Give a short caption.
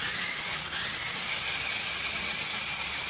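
Electric drive motors and gears of a toy four-wheel-drive remote-control rock crawler whining steadily.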